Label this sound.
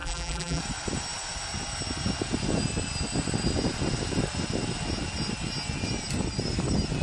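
quadcopter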